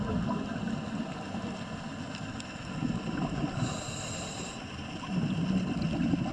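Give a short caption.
Scuba diver breathing through a regulator underwater.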